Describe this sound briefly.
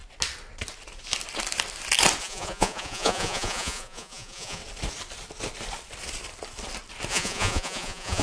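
Paper packing being crumpled and torn as a new unicycle pedal is unwrapped.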